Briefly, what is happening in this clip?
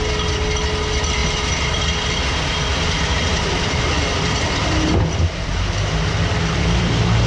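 Concrete boom pump truck's diesel engine and pump running steadily.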